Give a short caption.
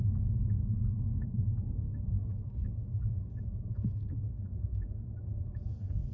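Steady low rumble of a car on the move, heard from inside the cabin.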